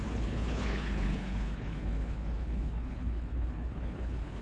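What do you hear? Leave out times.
City road traffic: cars and buses running past with a steady low rumble of engines and tyres.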